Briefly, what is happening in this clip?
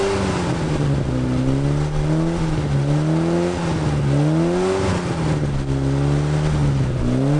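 Car engine revving up and down under theremin control: a theremin wired to the throttle cable is played by hand at its antenna, so the engine pitch rises and falls repeatedly in smooth swoops.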